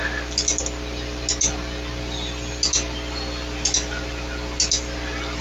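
Computer mouse clicking as a list is scrolled down, each click a quick press-and-release pair, about one a second, faint against near-silent room tone.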